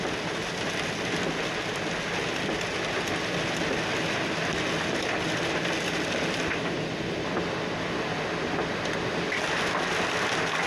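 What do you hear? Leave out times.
Torrential typhoon rain pelting a moving car's windshield and roof, heard from inside the cabin: a dense, steady hiss peppered with sharp drop hits.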